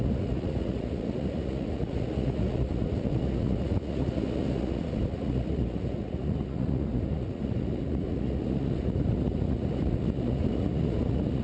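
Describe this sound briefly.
Wind buffeting the microphone of a camera on a bicycle descending a mountain road at speed: a loud, steady, fluttering low rumble.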